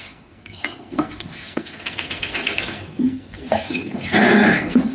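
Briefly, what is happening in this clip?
Washing at a stainless-steel kitchen sink.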